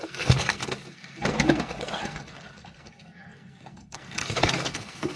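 Domestic pigeons cooing in the loft, with a few sharp knocks and rustles close by, the sharpest about four seconds in.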